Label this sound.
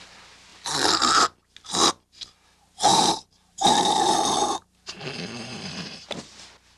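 nose clearing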